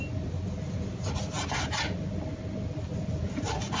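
Kitchen knife slicing through a lime on a wooden chopping board: a few soft, faint cutting strokes, about one and a half seconds in and again near the end.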